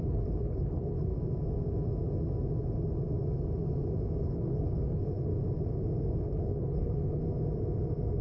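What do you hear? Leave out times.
A vehicle under way at a steady pace: a loud, even rumble with the engine's note holding nearly constant and drifting slowly in pitch.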